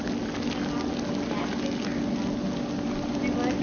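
Whirlpool tub's jet pump running with a steady low hum, the water churning and bubbling through the jets.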